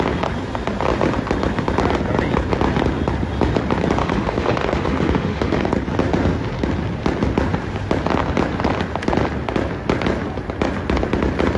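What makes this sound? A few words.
fireworks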